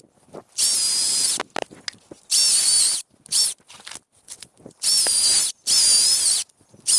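Greenworks 40-volt cordless electric chainsaw cutting through a fallen pine limb in about seven short bursts, each under a second. Each burst is a high motor-and-chain whine that wavers in pitch as the chain bites, then stops dead before the next.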